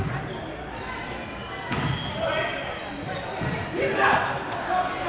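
Volleyball rally in a gym: a ball struck by hands and arms several times, about every two seconds, each hit a sharp slap that echoes in the hall, with players' voices calling in between.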